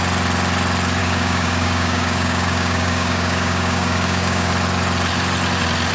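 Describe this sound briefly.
Lego vacuum-powered inline-four engine running on vacuum-cleaner suction, a steady hiss with a hum.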